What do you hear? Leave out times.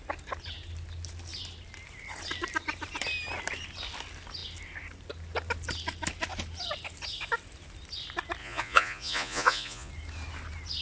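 Serama bantam chickens clucking and calling on and off, with many short sharp clicks as they peck at gravel.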